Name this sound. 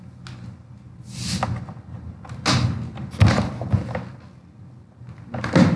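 knock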